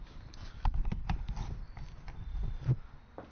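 Handheld camera being carried across a garage and set down: irregular knocks, bumps and handling rumble, with footsteps.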